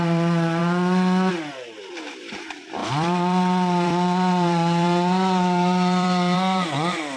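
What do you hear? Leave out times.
Petrol chainsaw working into a dry teak trunk.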